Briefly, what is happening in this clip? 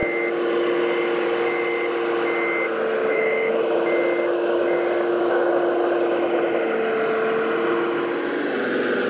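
Reversing alarm on a radio-controlled model truck beeping in an even, steady train over the whine of the model's motors and gears.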